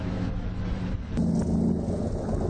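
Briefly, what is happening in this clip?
Car engine running at low revs with a steady low hum as the car moves slowly.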